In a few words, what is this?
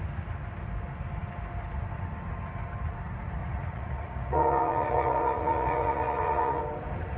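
train horn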